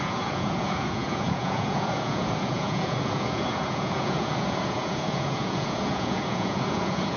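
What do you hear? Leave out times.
ATR 72 turboprop engine running steadily at ground idle with its propeller stopped, a continuous hum with a high whine over it, as in the type's hotel mode at the gate.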